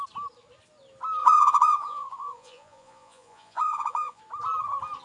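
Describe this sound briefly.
Zebra dove (perkutut) singing.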